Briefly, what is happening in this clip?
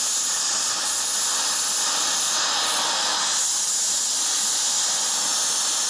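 Cutting torch flame hissing steadily as it melts through rusted exhaust bolts on a catalytic converter.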